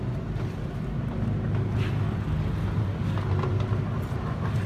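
Street traffic noise: a steady low rumble of road vehicles, with a few faint clicks.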